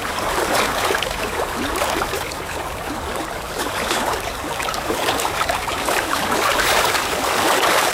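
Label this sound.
boat hull water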